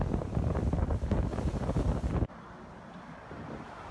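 Heavy wind buffeting the microphone on a boat moving fast across open water. It cuts off abruptly about two and a half seconds in, giving way to a quieter, steady street-traffic hum.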